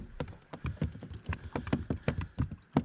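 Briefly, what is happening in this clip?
Freshly landed queenfish flapping on the carpeted deck of an aluminium boat.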